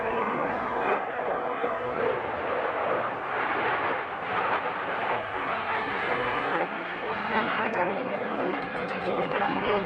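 Jet aircraft engine noise from a display jet flying over the sea: a continuous rushing roar that swells and dips slightly.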